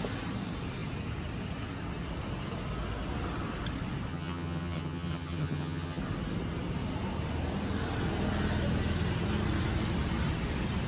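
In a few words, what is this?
traffic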